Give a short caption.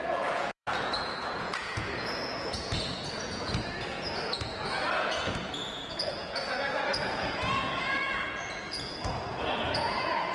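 Sound of a basketball game in a gym hall: players and spectators calling and talking over one another, with the ball bouncing and thudding on the wooden court.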